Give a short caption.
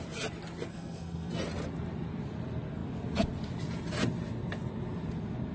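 Wire terminals being handled and pulled off in an air-conditioner's wiring, giving several sharp clicks and light knocks. Under them runs a steady low hum.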